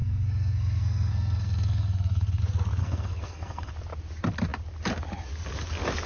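ATV engine running at low revs, its rumble fading about two and a half seconds in. A few short knocks follow as gear and crates are handled.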